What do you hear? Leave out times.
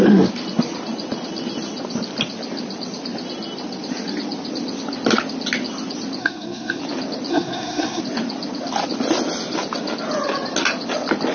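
Eating at a table: scattered small clicks of spoons and chopsticks against bowls.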